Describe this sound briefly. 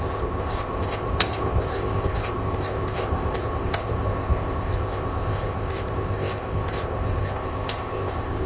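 Induction cooktop running with a steady hum and a thin high whine under a pot of soup at a simmer, with small scattered pops from the bubbling broth.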